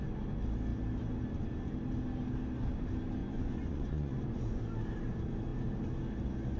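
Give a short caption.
Steady road and engine noise inside a car cruising on a highway, picked up by the dashcam's microphone in the cabin.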